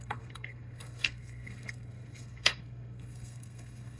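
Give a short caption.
Scattered metallic clicks and clinks of a new serpentine belt tensioner and its pre-inserted bolt being worked into place by hand against engine parts, over a steady low hum.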